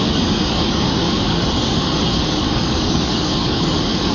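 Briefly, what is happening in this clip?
Steady in-cockpit noise of a Blue Angels F/A-18 jet in flight: a constant rush of engine and airflow with a high-pitched whine on top.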